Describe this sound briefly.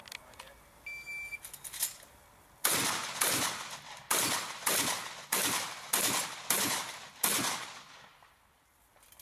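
Competition shotgun fire: a short high beep like a shot timer's start signal.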